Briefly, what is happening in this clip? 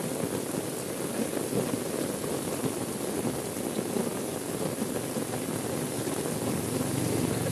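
Steady rain falling on a car window, heard from inside the car.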